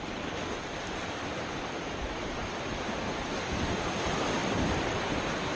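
Whitewater rapids rushing steadily around a raft, growing a little louder about two thirds of the way through.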